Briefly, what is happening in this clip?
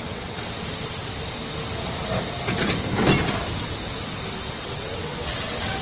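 Steam locomotive venting steam.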